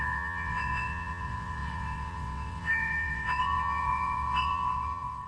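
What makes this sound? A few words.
chimes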